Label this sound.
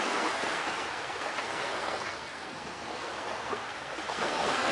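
waves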